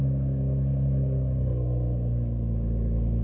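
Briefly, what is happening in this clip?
Infiniti Q60 Red Sport's twin-turbo 3.0 V6 cold-starting through a muffler-delete exhaust with high-flow downpipes. The starter cranks briefly.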